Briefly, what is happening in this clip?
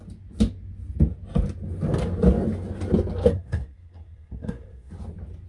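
A cardboard shipping box being handled and cut open: hands rubbing and tapping on the cardboard, with scattered knocks.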